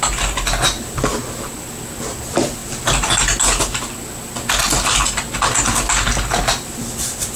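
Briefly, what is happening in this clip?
Typing on a computer keyboard: short clattering bursts of keystrokes.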